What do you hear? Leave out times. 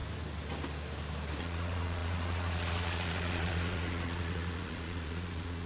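Passenger train coaches rolling slowly past the platform.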